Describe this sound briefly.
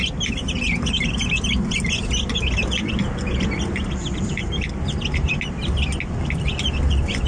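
Aseel chicks peeping constantly in a dense, rapid chorus, with a hen clucking low beneath them.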